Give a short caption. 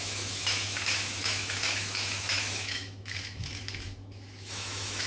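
Aerosol spray paint can spraying silver paint in a series of hissing bursts.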